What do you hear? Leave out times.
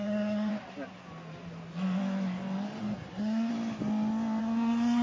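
Opel Astra GSi rally car engine at high revs, getting louder as the car approaches and passes. The pitch drops and climbs in steps as the driver lifts off, brakes and changes gear through the bends, with some tyre noise.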